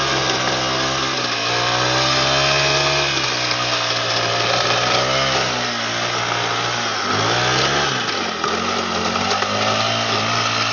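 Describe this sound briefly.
Small petrol engine of a wheeled mini tiller running at high revs while its rotating tine head churns weeds and soil.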